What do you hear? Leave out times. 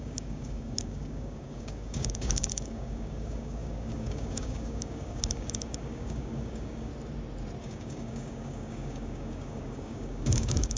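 Steady road and engine rumble inside a moving car's cabin, with a few brief knocks.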